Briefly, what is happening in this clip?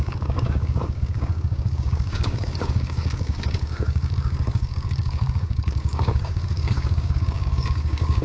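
KTM 250 dirt bike engine running at low speed on a rocky trail.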